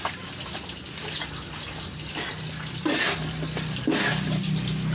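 Muddy water sloshing and trickling around men wading in a flooded pit while laying concrete hollow blocks, with two sharp knocks about two and a half and three and a half seconds in. A steady low hum runs underneath.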